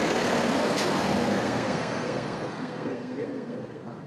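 Road traffic noise from passing vehicles, fading out steadily, with one brief click about a second in.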